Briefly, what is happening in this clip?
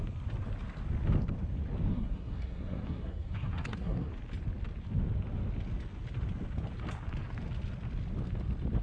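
Mountain bike riding down a dirt flow trail: wind rushing over the camera microphone with a steady low rumble from the tyres, and frequent short clicks and rattles from the bike.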